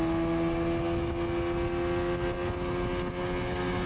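55-horsepower outboard motor running at high throttle under load, pushing a boat. Its pitch holds steady and creeps slightly higher over a rushing noise. It runs smoothly with no sign of trouble.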